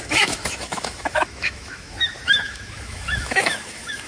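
Ducks giving scattered short calls as the puppy herds them, with a few brief sharp noises, the loudest near the end.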